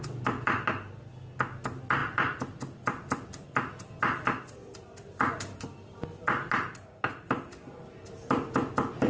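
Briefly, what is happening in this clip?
Cleaver mincing garlic on a thick wooden chopping block.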